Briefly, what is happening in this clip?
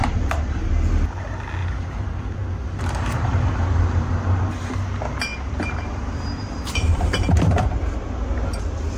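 Glass and plastic bottles clinking and knocking as they are set down and shifted on a granite worktop and a plastic turntable organizer. Scattered taps and clinks come through the whole stretch over a low rumble.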